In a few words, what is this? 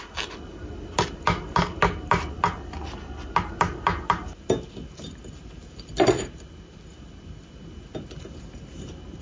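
knife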